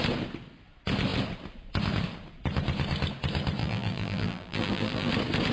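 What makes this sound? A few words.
machine gun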